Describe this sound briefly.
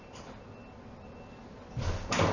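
Double folding door (Drehfalttür) of an old DB n-Wagen coach operating.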